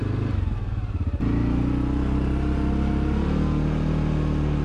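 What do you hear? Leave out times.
CFMoto 450L ATV's single-cylinder engine running on a trail ride, its pitch shifting with the throttle.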